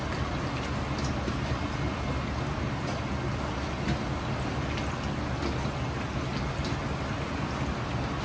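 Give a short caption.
Karaage chicken pieces coated in egg and potato starch deep-frying in a wok of hot oil: a steady, busy sizzling and bubbling, with a steady low hum underneath. A couple of brief light knocks stand out.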